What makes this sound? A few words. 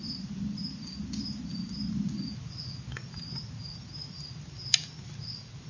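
cricket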